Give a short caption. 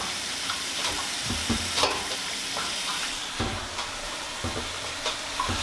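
Kitchen faucet running into a stainless steel sink full of collard greens, a steady hiss of water with splashing, leaf rustling and small knocks as hands push the wet leaves around and lift them into a pot.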